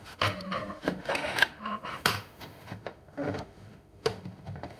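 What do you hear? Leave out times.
Handling noises of cylindrical batteries being pulled out of one Nitecore charger and pushed into the slots of a Nitecore UM2 charger: irregular plastic clicks, scrapes and rubbing, with a few louder rustling bursts.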